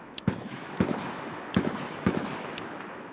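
SCCY CPX-2 9mm pistol firing four shots, about half a second apart, each trailing an echo. A few lighter, sharp clicks fall between the shots.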